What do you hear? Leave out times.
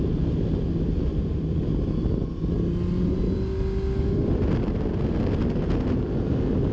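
2001 Yamaha R1's inline-four engine running on the road, its pitch stepping and gliding up and down with the throttle and gear changes, under heavy wind noise on the microphone.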